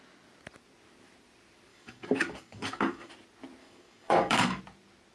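Hard plastic toolbox tray being lifted out and handled against the box. There are a few short knocks and rattles about two seconds in, and a louder plastic clatter about four seconds in.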